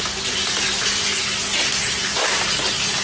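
Handling of a large plastic bag of water holding fish: a faint wash of water sound over a steady low hum, with one brief sharp rustle about two seconds in.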